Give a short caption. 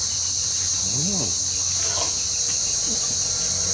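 A steady, high-pitched chorus of insects chirring without a break.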